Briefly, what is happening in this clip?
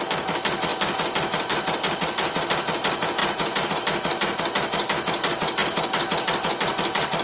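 CNY E900 portable computerized embroidery machine stitching a design with a rapid, even needle rhythm, running smoothly on a test after a mainboard replacement.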